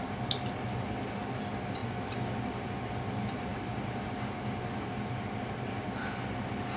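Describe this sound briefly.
Steady hum of an electric fan.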